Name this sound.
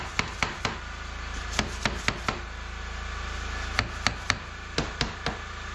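mallet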